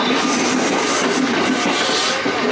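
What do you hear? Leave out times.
Electric passenger train passing on the rails.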